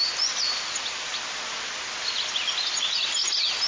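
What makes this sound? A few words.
songbird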